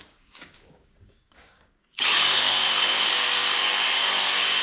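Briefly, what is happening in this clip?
A power tool cutting through a plastic milk crate's lip, run in two spells.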